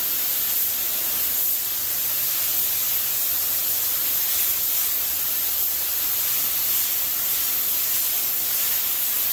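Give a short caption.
Air-powered paint spray gun hissing as base coat is sprayed.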